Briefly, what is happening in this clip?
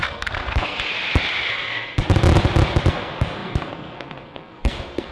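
Fireworks display.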